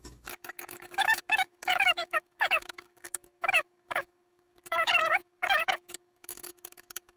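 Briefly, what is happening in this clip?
Quick, irregular metal clicks and clinks of a scroll saw's blade clamps and thumbscrews being handled during a blade change to a spiral blade, sped up.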